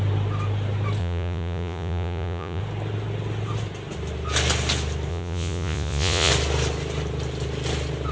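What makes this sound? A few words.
leaf rustling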